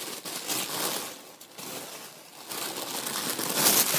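Turquoise tissue paper crinkling and rustling as it is handled and pulled out of a box, loudest near the end.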